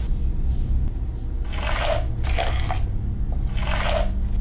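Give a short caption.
A wooden Ouija planchette slides across the board in four short scraping strokes, spelling out the spirit's answer, over a low steady drone.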